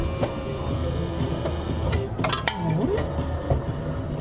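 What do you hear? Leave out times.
Lollipop scoop vending machine running, its motor whirring steadily.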